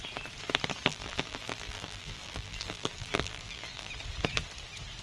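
Rain falling, with drops tapping irregularly on the cloth umbrella canopy just overhead: a steady hiss broken by a few sharp ticks a second.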